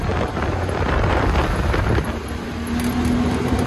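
Side-by-side UTV driving along a dirt trail: a steady engine drone with wind buffeting the microphone, and a steady engine tone that comes in about two seconds in.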